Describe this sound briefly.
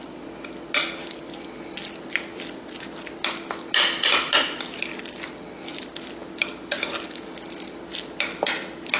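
Metal utensil clinking and scraping against a ceramic bowl as diced raw tuna is stirred into spicy mayo and sriracha.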